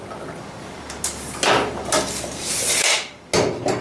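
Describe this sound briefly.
Clunks, knocks and scrapes of a pallet-wood board being handled and slid into place on a miter saw's metal table against its fence.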